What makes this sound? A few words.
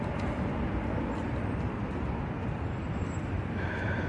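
traffic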